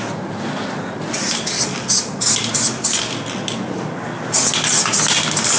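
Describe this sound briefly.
Aerosol spray-paint cans hissing in repeated bursts of varying length, broken by short pauses, with light metallic clinks in between.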